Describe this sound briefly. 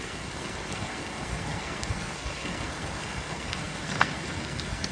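Water of a concrete fountain pool spilling over stepped ledges, a steady pattering splash and trickle, with a few faint clicks.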